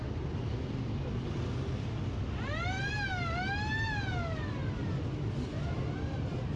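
A siren wailing briefly about three seconds in, its pitch rising and falling twice, over a steady low rumble of passing vehicles.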